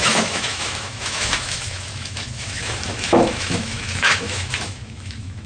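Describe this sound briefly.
Bubble wrap crinkling and rustling as it is pulled off a wooden landing net, with scattered sharp crackles and taps.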